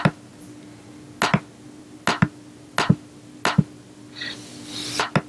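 Six short clicks at uneven intervals, each a quick pair of press and release: a computer mouse button being clicked while picking colours on screen. A faint soft rustle comes shortly before the last click.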